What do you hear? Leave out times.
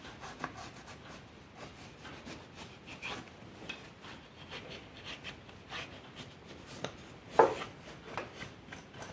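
Cloth rag wiping and rubbing the rim of an open motorcycle engine case, a faint run of irregular scuffs and swishes with one sharper scuff late on.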